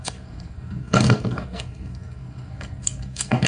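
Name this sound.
rattle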